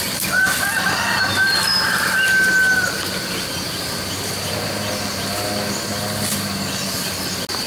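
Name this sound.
rooster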